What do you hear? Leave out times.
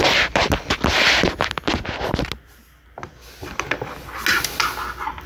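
Scraping, rustling and clicking as a spinning reel on a fishing rod is handled and moved about on a wooden tabletop close to the microphone.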